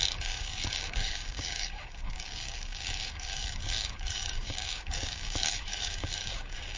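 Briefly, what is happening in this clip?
Big-game trolling reel being cranked by hand, its gears and clicker ratcheting in a rapid run of clicks as line is wound in. A boat's engine rumbles low underneath.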